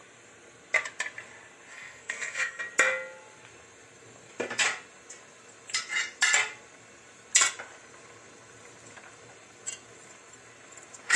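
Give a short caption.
Scattered clinks and knocks of a spatula and vegetables against a stainless steel cooking pot as chopped vegetables are added and stirred.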